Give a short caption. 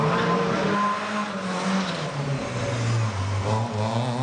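Rally cars under hard driving, one after another.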